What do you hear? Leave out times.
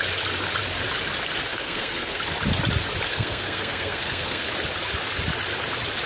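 Shallow rocky stream flowing steadily: an even rush and trickle of water.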